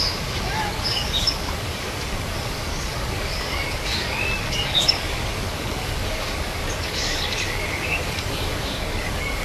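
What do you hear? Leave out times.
Small birds chirping and calling on and off over a steady low background rumble.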